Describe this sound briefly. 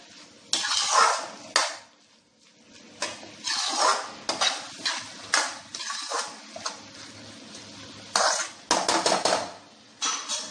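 Metal spatula stirring chopped vegetables in a metal kadhai (wok), scraping against the pan in a long run of irregular strokes.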